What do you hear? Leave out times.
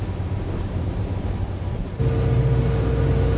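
A moving train heard from cameras mounted on the train: rumble and clatter of the wheels on the rails along with the locomotive running.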